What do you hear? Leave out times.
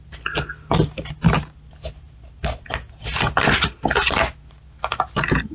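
A deck of cards being shuffled and handled: short papery riffles and flicks in irregular bursts.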